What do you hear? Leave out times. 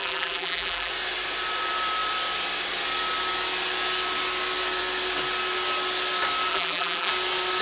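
iRobot Roomba robot vacuum running on a tile floor: a steady whirr of its vacuum motor and brushes, with two held hum tones, one low and one higher, on top.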